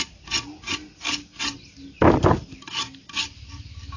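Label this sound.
scraping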